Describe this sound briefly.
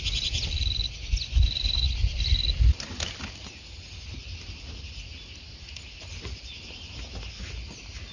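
A steady, high insect chorus with scattered knocks, clicks and rustles from a bundle of freshly cut wooden poles being tied and handled.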